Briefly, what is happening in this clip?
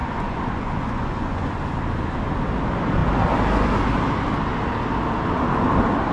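Road traffic: several cars pass one after another, their tyre and engine noise swelling and fading over a steady traffic hum.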